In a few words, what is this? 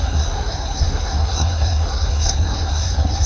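insects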